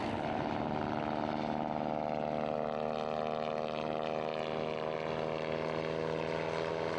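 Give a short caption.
Propeller engines of World War One biplanes and triplanes in flight.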